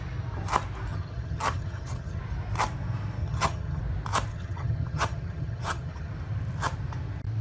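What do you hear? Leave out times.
Knife slicing lemongrass stalks on a plastic cutting board.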